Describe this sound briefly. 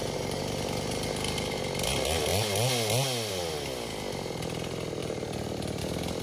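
Old Dolmar two-stroke chainsaw catching after a few short bursts.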